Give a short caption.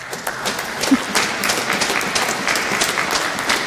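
Congregation applauding in response to the preacher's question.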